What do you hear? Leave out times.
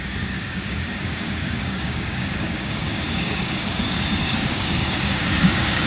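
Narrow-gauge steam locomotive and its train running past, growing louder, with a steady hiss of steam.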